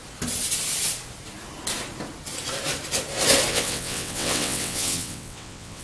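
Hands rubbing and pressing a foam shower curb down into a bed of thinset mud, making faint scuffing and rubbing sounds in several short bursts.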